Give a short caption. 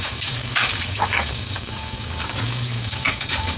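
Sheets of printer paper rustling and tapping as they are handled and loaded into a laser printer's paper tray, in scattered bursts.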